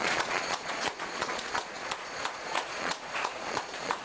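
Team of draft horses trotting while pulling a wagon: a run of sharp, uneven hoofbeats, several a second.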